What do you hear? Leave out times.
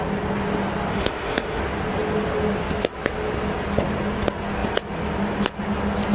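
Clicking detents of a camera's shutter-speed and ISO dial wheels being turned step by step: sharp single clicks at irregular intervals, sometimes several in quick succession, over a steady low hum.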